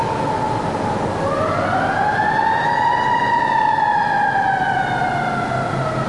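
A siren-like wailing tone with overtones. One wail sinks away, then about one and a half seconds in another rises and slowly falls again, over a steady low hum.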